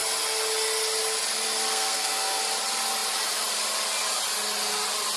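Angle grinder cutting through the rusty sheet steel of a truck cab: a steady, hissing grind with a faint whine under it, never letting up.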